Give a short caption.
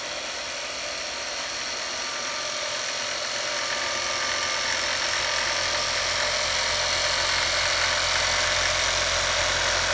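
Yamato industrial sewing machine running continuously at speed, stitching tape fed off reels through a binder attachment.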